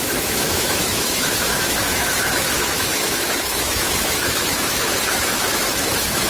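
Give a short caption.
Heavy rain pouring steadily onto a street, a dense even hiss of falling water.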